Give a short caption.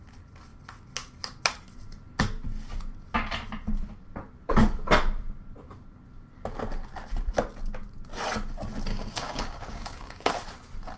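Hockey card pack wrappers being torn open and crinkled by hand.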